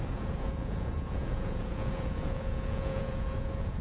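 Oil tanker's engines across the water: a steady low rumble with a faint steady hum, under wind buffeting the microphone.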